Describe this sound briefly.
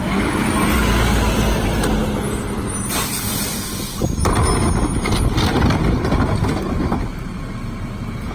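Mack MRU rear-load garbage truck with a Heil Formula 5000 body at work.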